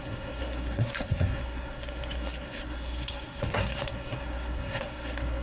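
Scattered sharp clicks, taps and faint crinkles of fingers handling an iPhone and peeling a clear adhesive protective film off its back, over a low steady hum.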